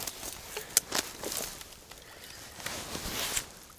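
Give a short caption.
Rustling and scuffing handling noise: clothing rubbing against a chest-mounted camera and movement through dry bank grass.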